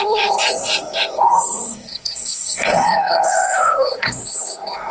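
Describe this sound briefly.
Night-time wild animal calls.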